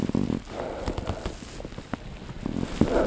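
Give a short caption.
Irregular crunching and rustling of boots kicking steps into snow and of clothing close to the microphone, as a climber goes up a steep snow ridge on foot.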